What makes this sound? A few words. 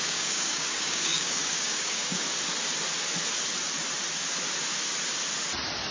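noise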